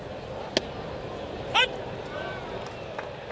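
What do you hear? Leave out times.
Ballpark crowd murmur with scattered faint voices.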